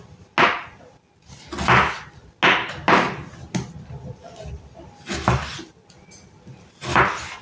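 Knife slicing through tomatoes and striking a wooden cutting board: about eight uneven cuts with short pauses between them.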